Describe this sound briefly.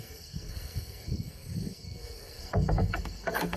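An old wooden door being tried by hand, rattling in its frame against its brass sliding bolt.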